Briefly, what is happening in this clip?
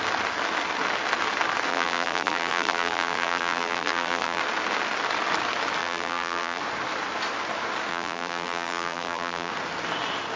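Steady rain falling on a muddy dirt road.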